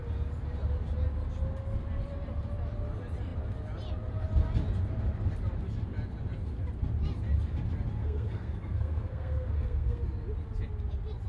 Binaural recording of a tram ride from Arena to Könyves Kálmán körút.
Recorded with Soundman OKM on Zoom H2n.
Közép-Magyarország, Magyarország, January 2017